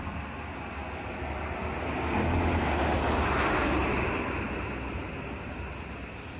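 A vehicle driving past on the road, its noise growing louder to a peak around the middle and then fading away.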